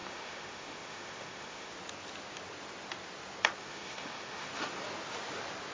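A few faint ticks and one sharper click near the middle over a steady hiss, with some soft rustling toward the end.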